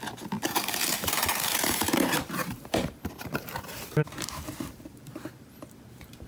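A cardboard box of half-dollar coin rolls being torn open: a ripping tear lasting about two seconds, then a sharp click and a knock as the box is handled.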